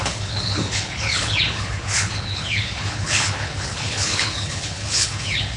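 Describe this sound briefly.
Small birds chirping over and over, short falling chirps, over a low steady hum.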